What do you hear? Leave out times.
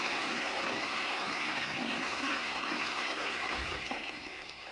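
A toilet flushing.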